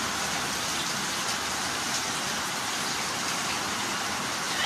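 A steady rain-like hiss, and near the end a short, loud, harsh call from a parrot.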